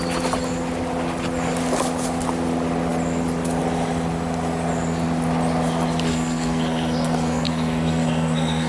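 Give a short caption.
Steady mechanical hum with several pitches held at once, from an unseen motor or engine.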